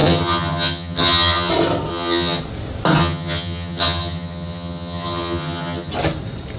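A utensil stirring vegetables in sauce in a cooking pan, knocking against the metal about five times with short ringing clinks, the first the loudest, and scraping lightly in between.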